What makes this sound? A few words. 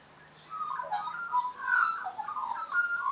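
magpie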